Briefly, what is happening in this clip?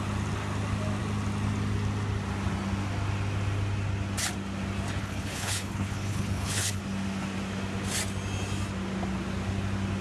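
Engine of a truck-mounted auger drill rig running steadily under load while it bores a foundation pier hole.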